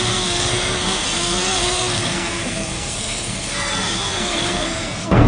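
Stick-welding arc burning a 1/8-inch 7018 electrode at about 100–110 amps on the first stringer pass: a steady, faint sizzling hiss with a low wavering hum beneath it. It cuts off sharply about five seconds in, giving way to a louder, low steady background.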